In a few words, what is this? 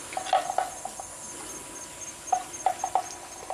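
insect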